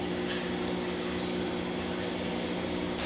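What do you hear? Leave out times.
A steady low mechanical hum holding several even tones, with a few faint short ticks over it.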